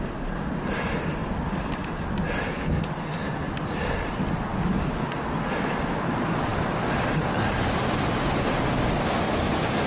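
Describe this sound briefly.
Steady wind noise on an action camera's microphone, mixed with tyre hiss from a bicycle riding on wet pavement.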